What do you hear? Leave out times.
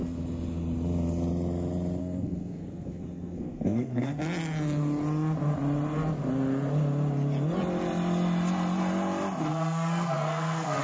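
Toyota AE86 drift car's engine revving hard and its tyres squealing as it slides around cones.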